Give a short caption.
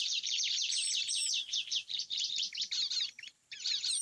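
Bar-winged prinia (ciblek) singing.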